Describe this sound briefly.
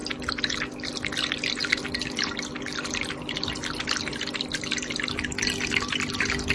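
A PetSafe Avalon ceramic cat drinking fountain running: water trickling and dripping over its spout above a low steady hum, as a Maine Coon cat laps at the stream.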